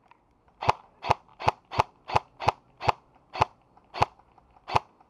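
Compact M4-style airsoft electric gun (PDW) firing ten single shots, about three a second at first and then further apart toward the end.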